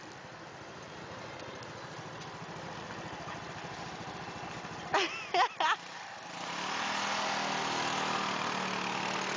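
Small motor scooter engines idling, then running louder and higher as the scooters pull away about six and a half seconds in.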